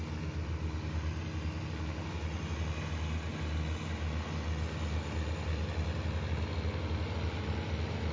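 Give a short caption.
Belarus tractor's diesel engine running hard under load, hauling a heavily loaded sugarcane trailer.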